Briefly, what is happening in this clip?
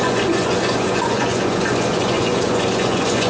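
Cooled wort running steadily from a hose into a glass carboy, splashing and foaming as the fermenter fills. The hose is wiggled in the neck to aerate the wort.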